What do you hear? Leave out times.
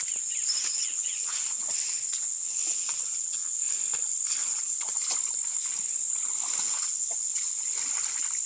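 A steady high-pitched drone of insects chirring in grass, with scattered rustles and knocks from someone wading through tall grass and weeds.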